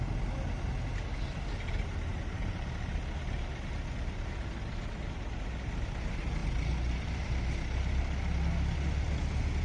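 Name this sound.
diesel engine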